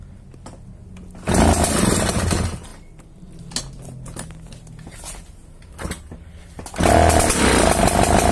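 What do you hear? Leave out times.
Romet Komar 232 moped's 50 cc two-stroke engine being started after years of standing.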